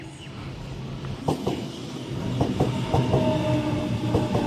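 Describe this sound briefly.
Electric suburban train moving along a station platform: a steady rumble.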